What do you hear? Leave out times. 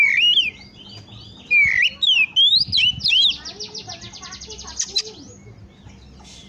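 Oriental magpie-robin (kacer) singing: a long run of rapid repeated high notes.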